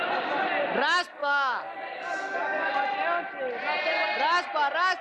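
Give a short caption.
Several people's voices talking and calling out at once, overlapping, with no single clear speaker.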